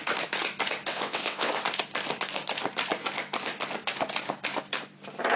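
A deck of cards being shuffled by hand: a fast, irregular run of light card clicks and slaps that stops about five seconds in. Near the end, a softer rustle as cards fall out onto the table.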